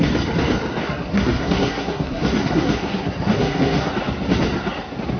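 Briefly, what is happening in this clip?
Train wheels clicking over rail joints on the JR Utsunomiya Line, in a dense run of clicks.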